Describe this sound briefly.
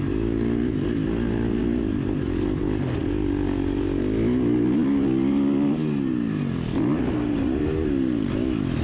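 Motorcycle engine heard onboard at close range on a track lap, its pitch climbing and dropping again and again as it accelerates, shifts and slows for corners.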